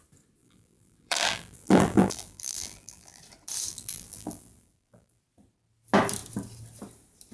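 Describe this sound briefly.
Metal and plastic clattering as a chainsaw is taken apart by hand: parts and hand tools knock, click and rattle against each other and the bench. The sounds come in bursts.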